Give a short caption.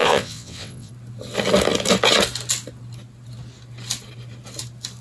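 Hands sorting and untangling tangled jewelry: rustling and small clicks of necklaces and beads being pulled about.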